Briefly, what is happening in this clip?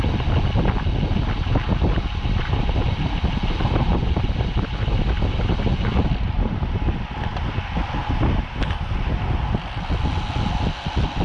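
Wind rushing over the microphone of a camera riding on a road racing bike at race speed, with road and drivetrain rumble and a steady hum.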